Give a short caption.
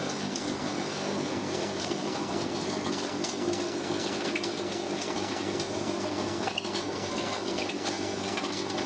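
Electric-motor-driven naswar (snuff) grinding and extruding machine running steadily, with scattered small clicks and rattles over its even drone.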